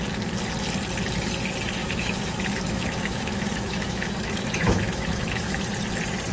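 Breaded chicken cutlets frying in shallow oil in a skillet, a steady sizzle full of small crackles, with a single sharp knock about four and a half seconds in.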